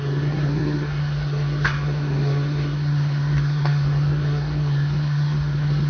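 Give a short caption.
Steady low hum of workshop room tone, with a few faint clicks scattered through it.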